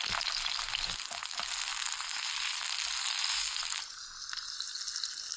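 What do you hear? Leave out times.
Food sizzling and spitting in a pan over a campfire.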